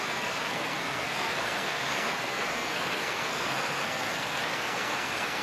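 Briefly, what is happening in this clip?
Steady rain hiss.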